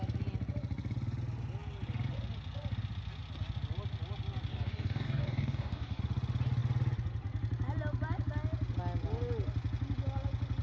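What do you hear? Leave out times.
A vehicle engine idling steadily close by, with people talking in the background.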